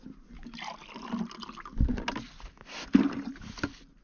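Water splashing and trickling in irregular bursts, with a few knocks about two and three seconds in.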